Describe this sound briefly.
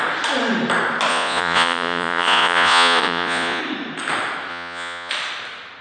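Table tennis rallies: the celluloid ball clicking off rubber paddles and bouncing on the table, in irregular runs with pauses between points. Each hit leaves a short echo.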